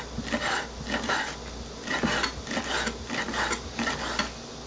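Chef's knife slicing soft, stock-soaked kelp into thin strips on a wooden chopping board. The knife strikes the board in a steady run of short chops, about two or three a second, which stop shortly before the end.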